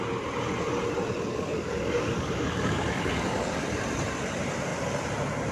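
Engine of a medium-size bus running steadily as the bus passes close by on a rough road.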